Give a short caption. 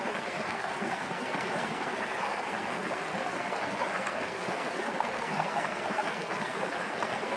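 A small stream flowing over rocks: a steady, even rush of water.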